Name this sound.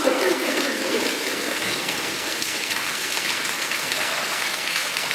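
water flow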